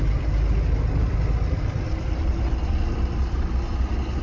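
Loaded diesel truck being driven, heard from inside the cab: a steady, loud low engine rumble with road noise.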